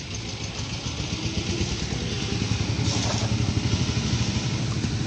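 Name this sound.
cast net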